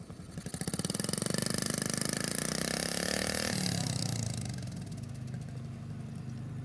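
Small 50cc dirt bike engine revving up about half a second in, its pitch climbing as it pulls away, then easing off to a steadier lower note about four seconds in.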